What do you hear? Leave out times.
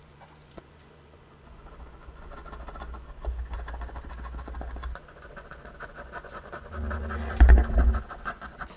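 Hand work on parts at a workbench: a burst of scratching and clicking, a sharp knock.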